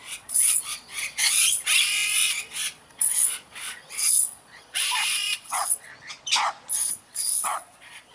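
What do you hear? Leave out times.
Parrots squawking: a rapid run of short, harsh calls, with a few longer rasping screeches among them.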